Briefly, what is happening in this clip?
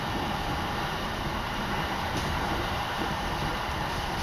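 Steady running noise of a Shin'etsu Line train in motion, heard from inside the passenger carriage: an even low rumble of wheels on the rails.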